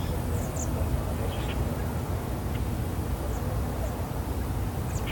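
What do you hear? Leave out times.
Scattered faint chips and short calls from a large flock of small birds flying over at dusk, over a steady low background rumble.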